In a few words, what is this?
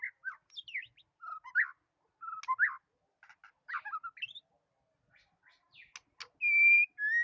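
shama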